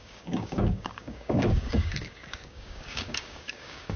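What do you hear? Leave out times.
Handling noises in a car with its engine off: scattered clicks and knocks, with keys jangling and stretches of rustling.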